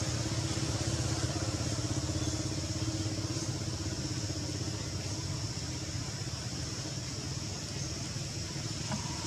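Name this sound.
rumble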